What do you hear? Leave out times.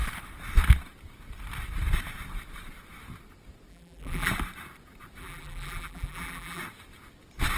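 Handling noise of a GoPro camera strapped to a dog: irregular rustling and scraping as the dog moves and its fur and the mount rub against the camera housing. A few sharp knocks come through.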